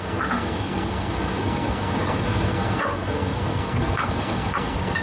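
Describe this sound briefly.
Minced garlic and dried chili sizzling gently in oil in an aluminium saucepan, with a spatula stirring and scraping against the pan a few times. This is the garlic being cooked slowly over low heat to drive off its moisture and flavour the oil.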